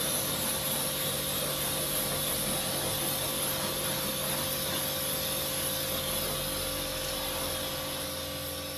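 Karcher K4 electric pressure washer running under load: a steady motor and pump hum with the hiss of the high-pressure water jet spraying the car.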